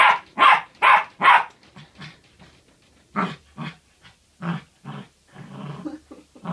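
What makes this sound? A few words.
dog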